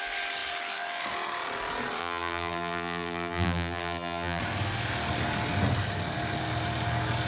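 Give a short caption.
Electric sheep-shearing handpiece running steadily as it cuts through a sheep's fleece: a continuous machine buzz with several steady tones.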